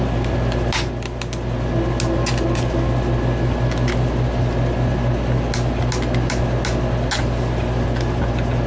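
Irregular small plastic clicks and taps as the retaining tabs of a motorcycle fuel pump assembly are worked loose, the sharpest about half a second in and a quick run of them later on, over a steady background hum.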